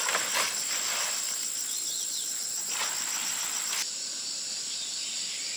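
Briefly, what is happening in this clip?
Forest ambience: insects buzzing in a steady high drone and birds giving short chirping calls.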